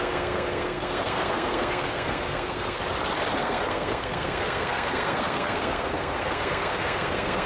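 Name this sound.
waves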